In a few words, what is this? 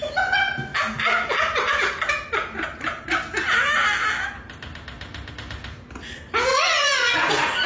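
laughter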